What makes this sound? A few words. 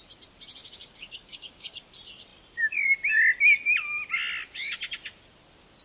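bird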